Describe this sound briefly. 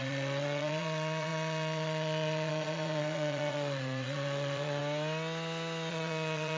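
Husqvarna 395XP two-stroke chainsaw running at full throttle in a Granberg Alaskan mill, its chain ripping lengthwise through a log. The engine pitch holds steady.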